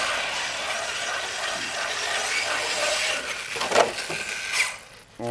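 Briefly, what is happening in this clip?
HPI radio-controlled truggy driving and sliding over snow, its drivetrain whirring under the spinning tyres.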